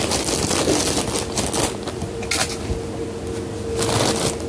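Plastic packaging crinkling and rustling as it is handled, in several short bouts.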